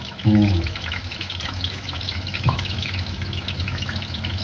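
Water splashing and trickling during a quick wash-up, over the steady crackling sizzle of food cooking in a pot. A brief hum of a voice comes about half a second in.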